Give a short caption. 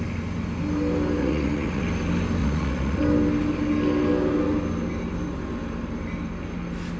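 Diesel-hauled passenger train passing a station platform.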